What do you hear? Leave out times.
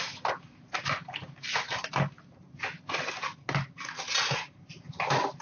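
Hands opening a cardboard box of Upper Deck Ice hockey cards and handling the foil-wrapped packs inside: a run of irregular crinkles, rustles and light scrapes.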